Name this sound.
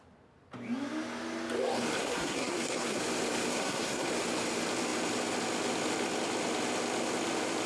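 belt sander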